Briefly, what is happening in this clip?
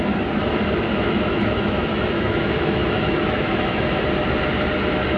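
Diesel locomotive running steadily, heard from inside its cab while standing, a constant dense mechanical noise with a faint steady hum.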